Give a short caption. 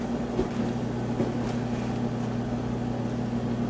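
Steady low electrical hum over a faint hiss, with a few faint ticks scattered through it.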